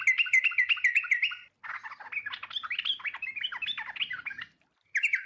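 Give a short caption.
Yellow-vented bulbul (trucuk) singing.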